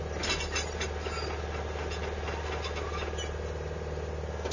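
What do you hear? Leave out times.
Hyundai R55-5 midi crawler excavator's diesel engine running steadily under load as the machine is worked and driven on its steel tracks.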